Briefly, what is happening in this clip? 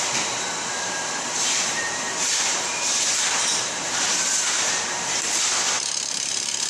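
Laser welding station running with a steady machine hiss.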